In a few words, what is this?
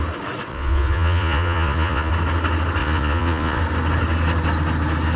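heavy machinery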